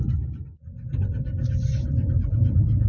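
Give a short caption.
Car cabin noise while driving slowly.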